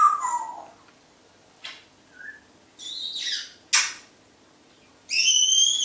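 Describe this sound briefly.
Congo African grey parrot whistling: a run of separate whistled notes, some falling in pitch, mixed with short clicks and harsh bursts.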